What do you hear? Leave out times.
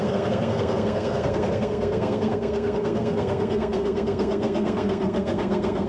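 Steam locomotive working its train slowly up a steep grade, a steady dense running sound with no pauses.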